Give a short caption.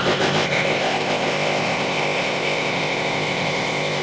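Pneumatic air hammer chattering steadily as its chisel chips old paint off the cast-iron column of a Bridgeport milling machine.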